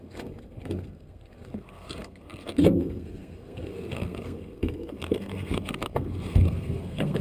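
Muffled, irregular knocks and thumps of a salmon net being picked aboard a small fishing boat, the loudest thump about two and a half seconds in, dulled by a waterproof camera case.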